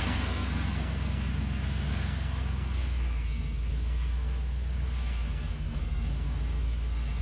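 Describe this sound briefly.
1993 Ford SVT Lightning's 5.8-litre V8 running at idle, steady throughout.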